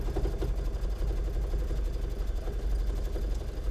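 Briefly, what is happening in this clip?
Baby Lock Luminaire 2 embroidery machine stitching out lettering in the hoop.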